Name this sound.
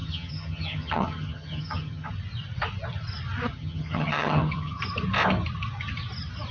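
chickens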